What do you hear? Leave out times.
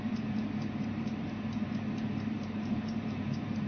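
Tefal air fryer running: its mechanical timer dial ticks rapidly and evenly over the steady hum of the fan.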